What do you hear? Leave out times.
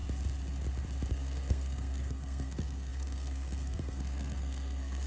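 Stick-welding arc of a 7018 electrode burning on a vertical joint: a steady crackling hiss, with a steady low hum underneath.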